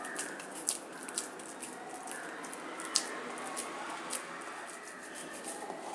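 Soft squishing and patting of wet rice-flour dough mixed with chopped greens as it is pinched off and rolled by hand into a long shape, with scattered light clicks, the sharpest about two and a half seconds in.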